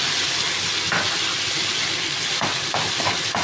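Chopped onions and curry leaves sizzling in hot oil while a spatula stirs them, with several sharp knocks and scrapes of the spatula against the pan. This is the onions beginning to sauté.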